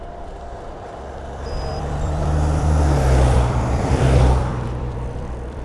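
A car approaching and driving past, its engine hum and tyre noise building to a peak about three and a half seconds in and then fading away.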